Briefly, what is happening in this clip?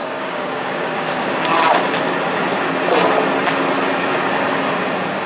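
Feller buncher at work: its engine and hydraulics running steadily, with a few brief sharp sounds, two of them sliding in pitch, as the felling head grips and cuts a tree.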